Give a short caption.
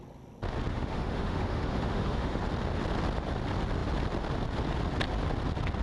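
Bass boat running at speed, its outboard engine and hull noise buried under heavy wind buffeting on the microphone.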